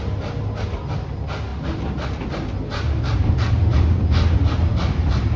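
Narrow-gauge steam locomotive chuffing steadily, about three exhaust beats a second, over the low rumble of the train rolling. The rumble grows louder about two and a half seconds in.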